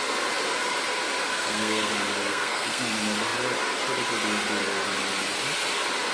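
Handheld hair dryer blowing steadily, a constant rush of air aimed into hair held on a round brush.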